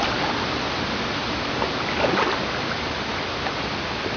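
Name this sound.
water splashing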